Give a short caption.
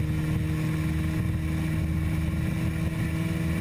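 Ford Mk2 Escort's 2-litre Pinto four-cylinder engine under hard acceleration, heard from inside the stripped race cabin.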